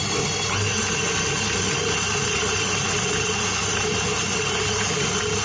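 KitchenAid stand mixer's motor running steadily, its beater turning flour and vegetable shortening into a dough.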